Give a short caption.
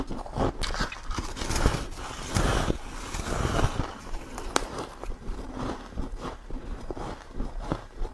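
Bites into a chunk of squeaky freezer frost and the chewing that follows.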